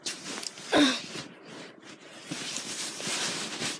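Handling noise on a phone's microphone: rustling and rubbing against fabric as the phone is moved about, louder in the second half. A short voice sound falling in pitch comes about a second in.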